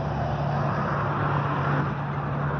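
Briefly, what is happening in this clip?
Motor traffic passing on a highway.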